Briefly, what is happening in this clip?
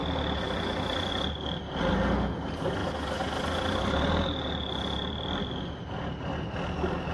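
Eight-wheeled off-road trial truck's engine working hard under load as the truck climbs a steep dirt slope.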